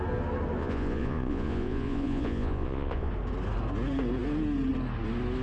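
Yamaha YZ250 single-cylinder two-stroke dirt bike engine revving up and down as the rider works the throttle through a corner, its pitch rising and falling several times.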